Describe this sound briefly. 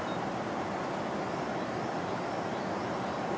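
Steady airliner cabin noise: an even, unbroken rush with no change in level.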